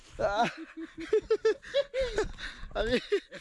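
A man laughing hard in a run of short, breathless bursts after taking a tumble down a slope, beginning to speak again near the end.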